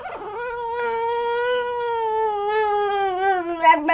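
A young child's long drawn-out vocal wail, one held note of about four seconds that slowly falls in pitch, breaking into shorter cries near the end.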